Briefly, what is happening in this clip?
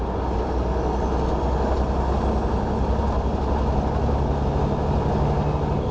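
Semi-truck's diesel engine and road noise at highway speed.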